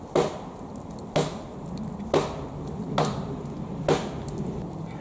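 Axe chopping into wood: five sharp blows about a second apart, each with a short woody ring.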